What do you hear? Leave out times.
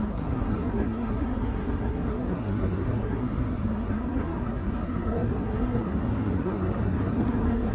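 Semi-truck's diesel engine running steadily while driving at low speed, its low hum shifting slightly in pitch as it goes.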